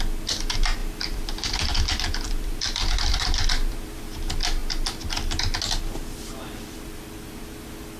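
Typing on a computer keyboard: a quick run of key clicks that stops about five and a half seconds in, over a faint steady hum.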